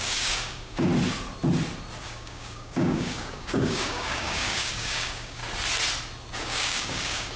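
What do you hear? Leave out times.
Applicator brush stroking water-based finish across a wood floor in repeated swishing strokes, with a few low knocks as knees and hands shift on the boards.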